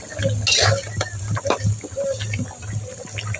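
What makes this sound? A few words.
cookware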